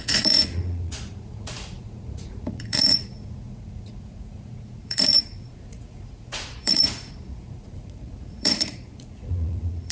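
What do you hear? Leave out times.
Flat blue glass gems put one at a time into a small glass cup, each landing with a sharp glass-on-glass clink that rings briefly.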